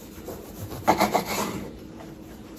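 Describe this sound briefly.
A kitchen knife sawing back and forth through slices of whole-wheat bread on a wooden cutting board, trimming off the crusts: quick, even rasping strokes.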